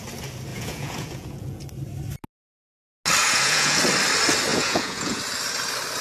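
An off-road vehicle's engine runs steadily, then cuts off abruptly for about a second. A lifted 4x4 truck's engine then revs hard as it climbs a steep dirt mound, louder and rougher, with its pitch rising twice.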